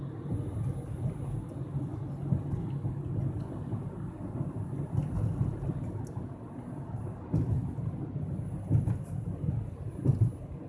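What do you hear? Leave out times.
Road and tyre noise inside a car's cabin at highway speed.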